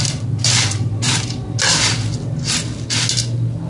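A metal spoon stirring dry puffed rice in a bowl: a dry rustle with each stroke, about five strokes roughly half a second apart. A low steady hum runs underneath.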